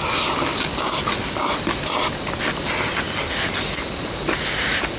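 Two people slurping udon noodles, a quick run of short hissing slurps in the first couple of seconds, then softer scattered eating sounds.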